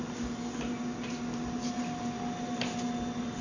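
Large wheeled equipment trunks rolling and rumbling over a concrete floor, with a few faint knocks, over a steady mechanical hum.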